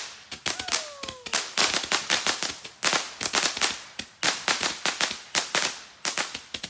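Fireworks going off: a rapid, irregular string of sharp cracks and pops, several a second, with a short falling whistle about half a second in.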